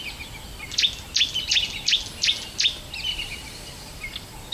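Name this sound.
bird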